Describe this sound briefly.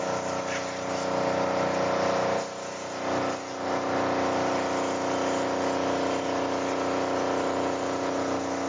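High-pressure water pump of a mobile steam car washer running steadily with a hum, under the hiss of the water jet from the lance spraying a car.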